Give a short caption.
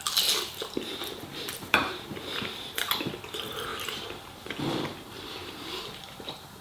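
Eating sounds: a tandoori chicken tender being chewed, with scattered light clicks and taps as fingers pick food off a plate.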